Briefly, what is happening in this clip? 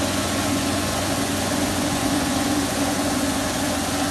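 Touch-free car wash high-pressure side sprayers running.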